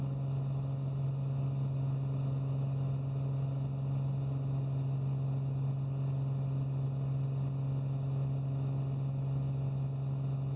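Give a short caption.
Steady cabin drone of a Velocity XL's Lycoming piston engine and pusher propeller in cruise: a loud low hum holding one pitch, unchanging throughout.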